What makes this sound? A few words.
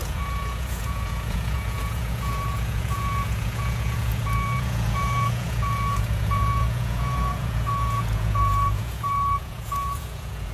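truck engine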